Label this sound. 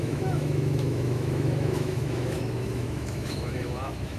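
vehicle engine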